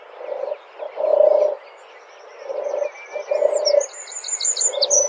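European turtle dove singing: a gentle, low purring 'turr-turr', three pairs of purrs about two seconds apart. Other small birds sing faintly and higher in the background from about halfway.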